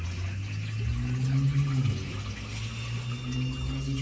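Home aquarium's water running steadily, with a low hum underneath, typical of the tank's filter. A single sharp click comes right at the start.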